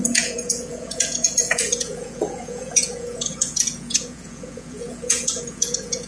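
Irregular light metallic clicks and taps from hands, tools and bolts at the mounting bracket while a new alternator is being fitted to an Isuzu 4HF1 engine, over a faint steady hum.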